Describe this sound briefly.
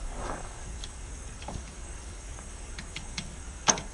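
Scattered light clicks and taps from parts and tools being handled.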